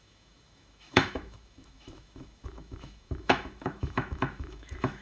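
Clear acrylic stamp block with a rubber stamp being tapped onto an ink pad to ink it: one sharp knock about half a second in, then a run of quick light taps, about three or four a second.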